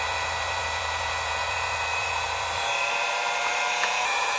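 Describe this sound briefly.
Dremel rotary tool running at a steady speed with a high whine, its small bit slowly cutting into the soft plastic ankle of an action figure.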